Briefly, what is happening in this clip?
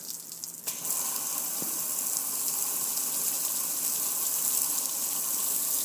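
Water spray from a hose hitting a gas grill and splashing down onto concrete.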